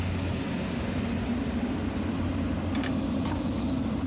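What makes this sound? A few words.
construction machinery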